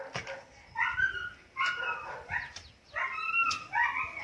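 A dog barking in a run of short, quick barks, with a few sharp knocks of a hoe chopping into the soil between them.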